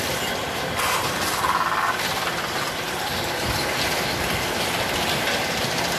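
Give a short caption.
Metal spinning lathe running with an aluminium pot spinning on it, a steel tool bar pressed and scraping against the turning metal as the pot is formed. Steady loud mechanical rattle and rumble.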